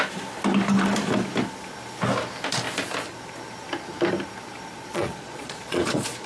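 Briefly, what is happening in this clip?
Light clicks, taps and small knocks of hands handling the plastic case of an HP-55 calculator on the bench, in several short clusters.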